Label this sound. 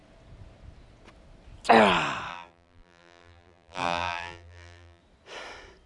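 breathing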